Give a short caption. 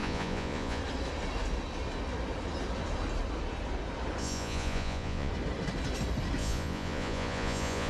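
Freight train cars rolling past close by: a steady rumble and rattle of steel wheels on the rails.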